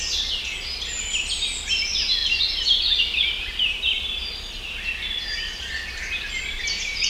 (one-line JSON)
{"title": "Grgar, Grgar, Slovenia - Grgar Slatna", "date": "2020-06-20 09:05:00", "description": "Birds in forest. Recorded with Sounddevices MixPre3 II and LOM Uši Pro.", "latitude": "46.01", "longitude": "13.66", "altitude": "357", "timezone": "Europe/Ljubljana"}